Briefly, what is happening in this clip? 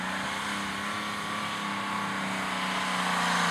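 Off-road 4x4's engine running under load at steady revs.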